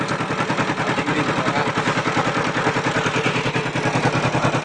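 Engine of a double-drum road roller running with an even, rapid clatter; the sound cuts off abruptly about four and a half seconds in.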